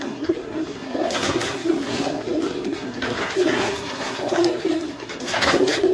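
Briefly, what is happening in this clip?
A flock of domestic pigeons cooing continuously in a small enclosed loft, many birds overlapping. A few brief louder noises stand out.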